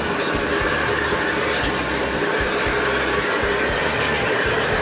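Commercial high-pressure gas wok burner running at full flame under a wok: a loud, steady rushing noise.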